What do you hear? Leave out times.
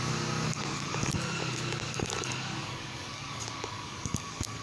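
A steady low mechanical hum, with about a dozen sharp clicks and taps scattered through it.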